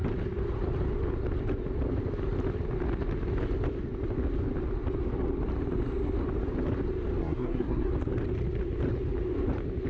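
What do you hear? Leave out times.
Steady rush of wind on the microphone from riding a racing bicycle at speed.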